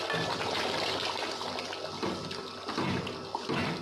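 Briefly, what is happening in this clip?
Beef karahi gravy boiling over a high flame in a metal karahi, a steady bubbling sizzle as the excess water cooks off.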